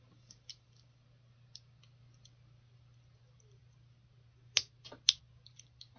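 Small metal clicks of a gold-tone pendant, its clasp and chain handled in the fingers: a few faint ticks, then sharper clicks about four and a half seconds in and once more near the end, over a faint steady low hum.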